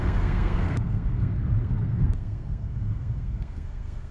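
Low road and engine rumble from inside a moving car's cabin. It changes abruptly about a second in and softens near the end.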